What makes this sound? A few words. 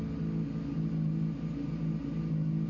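motorcycle engine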